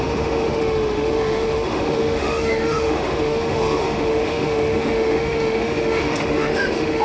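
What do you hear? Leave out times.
Diesel engines of a JCB backhoe loader and a tractor running steadily while the backhoe loads soil into the tractor's trolley. A steady hum holds one pitch, dipping slightly now and then.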